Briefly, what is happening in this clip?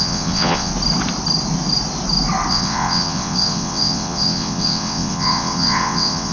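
Insects singing.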